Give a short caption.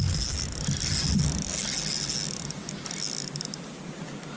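Irregular low knocks and thumps on a fishing kayak while an angler fights a hooked fish on a spinning rod.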